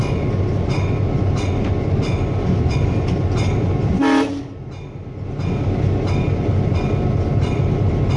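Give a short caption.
Soo Line FP7 locomotive's air horn, heard from inside the cab, sounded for a road crossing.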